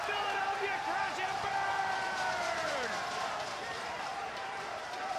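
A voice holding a long drawn-out shout for about three seconds, its pitch dropping away at the end, over arena crowd noise that carries on after it.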